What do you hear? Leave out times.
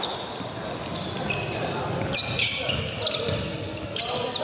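Live game sound of a basketball game in a gym: the ball bouncing on the court now and then, under players and spectators talking and calling out.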